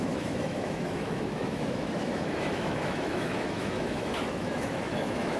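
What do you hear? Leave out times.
Freight train of covered hopper cars rolling past, a steady rumble of steel wheels on the rails with scattered clicks from the rail joints.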